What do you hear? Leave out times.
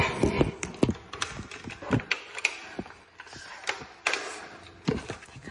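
Handling noise: a string of knocks, taps and rustles as the phone is moved about and a box is brought down onto a table.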